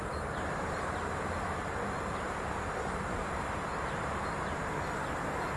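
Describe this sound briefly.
Steady rumble of distant road traffic.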